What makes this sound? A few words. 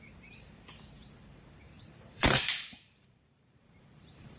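rifle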